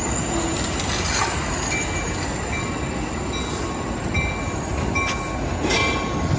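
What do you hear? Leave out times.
Amtrak California bi-level passenger cars and cab car rolling past and pulling away, with a steady wheel-on-rail rumble.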